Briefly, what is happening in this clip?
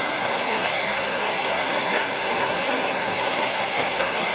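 Freight train of open gondola wagons rolling past close by: a steady, loud noise of steel wheels running on the rails, with occasional brief clatters and several steady high ringing tones over it.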